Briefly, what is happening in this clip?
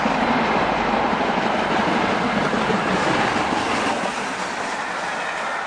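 A BR Standard Class 7 'Britannia' Pacific steam locomotive, a two-cylinder 4-6-2, passes at speed with a steady rush of sound.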